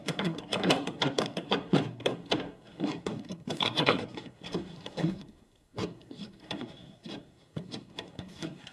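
Thermostat wire and a coat-hanger fish being worked through a small hole in drywall: irregular scraping, rubbing and clicking of wire against the wallboard, with a short break about six seconds in before the handling resumes.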